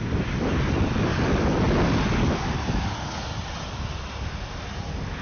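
Distant jet-engine noise from an Airbus A320 rolling out on the runway after touchdown, mixed with wind buffeting the microphone; the noise eases a little about three seconds in.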